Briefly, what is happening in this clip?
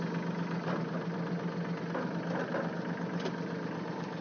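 Mahindra 1526 compact tractor's diesel engine running steadily while the tractor is driven.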